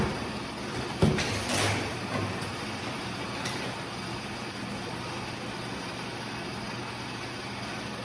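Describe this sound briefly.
Stainless-steel bottle-filling machine running with a steady hum and rush as gorosoe (mono maple) sap fills plastic bottles. There are a couple of sharp knocks early on and short hissing surges.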